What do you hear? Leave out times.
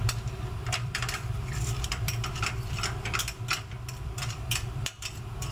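Metal spoon and tongs clinking and scraping against a steel sauté pan as risotto is stirred and shrimp and clams are lifted out, over a steady low roar from the kitchen's gas burners and exhaust fans.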